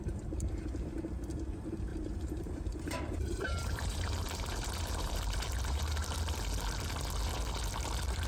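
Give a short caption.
Thick curry bubbling and simmering in an uncovered pot over a wood fire.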